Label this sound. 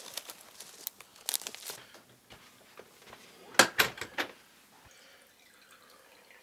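footsteps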